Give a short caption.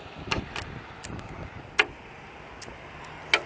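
Boiled peanuts being shelled and eaten: five sharp, irregularly spaced clicks over a low background.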